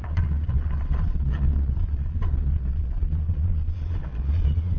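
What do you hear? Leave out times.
Dump truck running with a deep, steady rumble while its bed tips, and rocks knock and clatter as they slide out of the bed and onto the rock pile.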